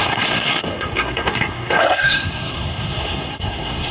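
Titanium canteen cup lid lifted off the cup: a sharp metallic clink with a brief ringing about halfway through, after a few light knocks and a crinkling rustle at the start.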